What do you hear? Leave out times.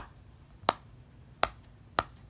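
Silicone pop-it fidget toy bubbles pressed in with a finger one at a time, each giving a sharp pop.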